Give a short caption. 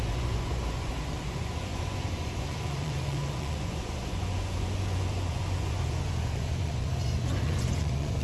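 Cessna 172's four-cylinder piston engine and propeller droning at reduced power, heard from inside the cabin during landing.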